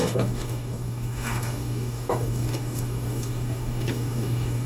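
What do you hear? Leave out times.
Metal rotisserie spit and its forks clinking as a raw chicken is pushed onto the prongs.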